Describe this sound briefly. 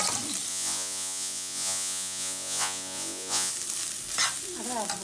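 Vermicelli frying in ghee in a stainless steel pot: a steady sizzle while a metal spoon stirs it, with the spoon clinking and scraping against the pot a few times.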